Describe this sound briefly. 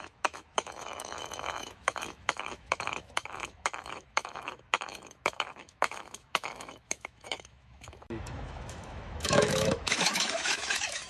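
Several plastic bottles in turn tumbling down concrete steps: long runs of rapid knocks and clattering, with a few louder crashes.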